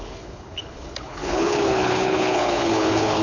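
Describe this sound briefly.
Prototype single-stage R/C snow blower running and throwing snow.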